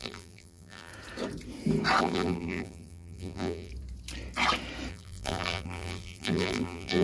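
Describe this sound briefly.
Metal spoon stirring wet chili in a cast-iron kazan, with irregular scrapes and clinks against the pot's sides.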